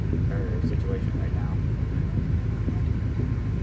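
Low, steady rumble of a Chevy P30-chassis motorhome's engine idling while parked, heard from inside the cab.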